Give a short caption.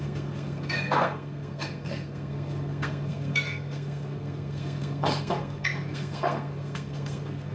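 Indesit IDC8T3 condenser tumble dryer running with a steady low motor hum, and irregular knocks and clinks from the load tumbling in the drum.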